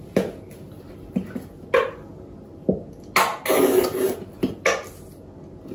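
Mayonnaise squirted from a plastic squeeze bottle into a glass bowl: a spluttering squirt of about a second just past the middle, among several light clicks and knocks from the bottle's flip cap and the bowl.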